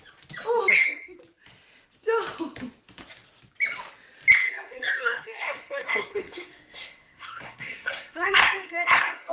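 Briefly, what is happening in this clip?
Small dog giving high-pitched, wavering whining cries over and over.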